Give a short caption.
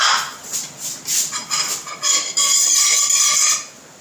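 Steel spoon scraping and clinking against the inside of a pressure cooker, stirring melted ghee. Sharp clinks come throughout.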